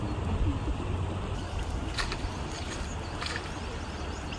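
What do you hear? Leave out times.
Outdoor pond-bank ambience.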